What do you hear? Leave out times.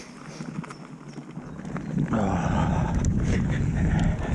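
Wind buffeting the microphone over the rumble of mountain-bike tyres on a dirt trail, with frequent sharp clicks and rattles from the bike over bumps.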